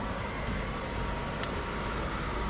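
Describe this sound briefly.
Road traffic crossing a concrete bridge overhead.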